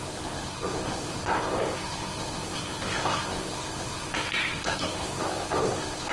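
Pool balls clicking: several sharp knocks as the cue strikes the cue ball and the balls hit each other and the cushions during a shot.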